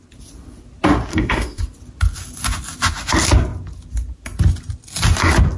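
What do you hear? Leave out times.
A kitchen knife cutting an onion on a wooden cutting board.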